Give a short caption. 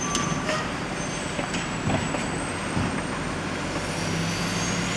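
Diesel engine of a front-loader garbage truck with a Curotto-Can arm running and revving to drive the hydraulics as the arm grabs, lifts and dumps a wheeled trash cart.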